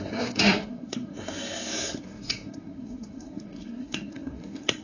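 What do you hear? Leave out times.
Close-up eating sounds of a person chewing and slurping noodles.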